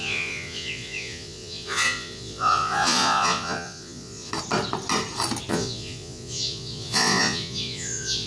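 A metal spoon clinking against the cooking pot and its contents about six times, the loudest a little over two and a half seconds in. Small birds chirp in the background at the start and near the end.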